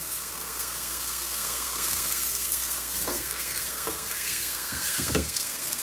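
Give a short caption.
Water spraying steadily from a handheld hose sprayer onto a dog's coat and into a tub, with a few short knocks.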